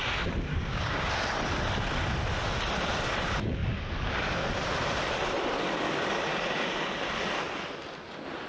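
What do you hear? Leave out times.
Wind buffeting the microphone and ski edges scraping over hard-packed snow on a fast descent.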